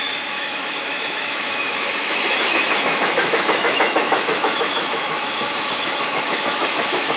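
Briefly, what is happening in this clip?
Florida East Coast Railway freight train of intermodal container cars rolling past: a steady rumble and rattle of steel wheels on rail, with clicking over the rail joints and a faint high-pitched wheel squeal.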